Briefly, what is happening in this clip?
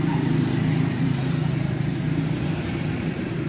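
Engine noise of passing road vehicles, swelling and fading.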